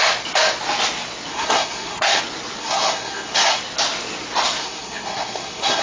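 A German Shepherd-type dog gnawing a bone: irregular sharp cracks and crunches of teeth on bone, now and then two or three within a second, the loudest about two seconds in.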